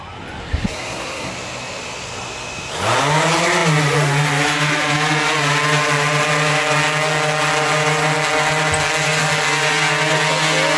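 DJI Inspire quadcopter drone's motors spinning up about two and a half seconds in, the propeller hum rising quickly in pitch, then a steady loud buzzing hum as it lifts off and hovers, wavering slightly in pitch. A couple of soft knocks come about half a second in, before the spin-up.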